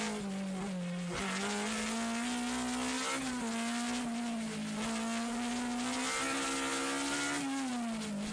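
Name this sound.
car engine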